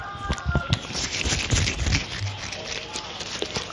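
Latex-gloved hands handling a small bottle close to the microphone: soft glove crinkles and scattered small clicks.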